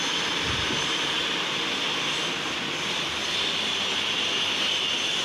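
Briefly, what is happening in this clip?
Steady airy hiss of room noise.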